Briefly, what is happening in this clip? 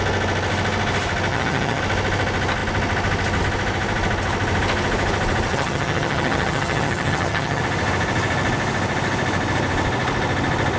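Sailboat's engine running steadily as the boat motors along.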